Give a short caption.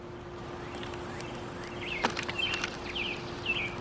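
Bicycle wheel spinning right at the microphone.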